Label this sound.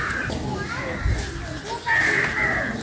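crow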